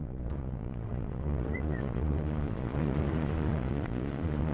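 Wind rumbling over the camera microphone as a mountain bike rolls fast down a wet dirt singletrack, with a couple of sharp clicks from the bike and a brief high chirp about two seconds in.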